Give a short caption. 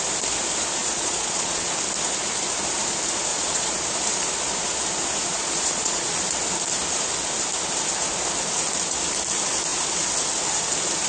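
Button mushrooms frying in hot oil in a wok: a steady sizzle with scattered small pops and crackles.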